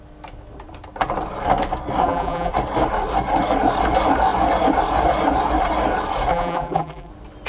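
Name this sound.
pencil sharpener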